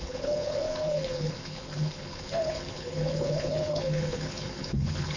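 Mini samosas frying in a tiny pot of hot oil: faint sizzling with small bubble pops, over a wavering tone that swells and falls about every three seconds. A single dull knock near the end.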